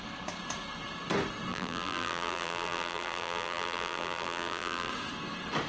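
A few light clicks and one sharper click about a second in, as a sponge is handled with tweezers on a small scale, then a steady airy rushing noise that swells for about three seconds and fades away.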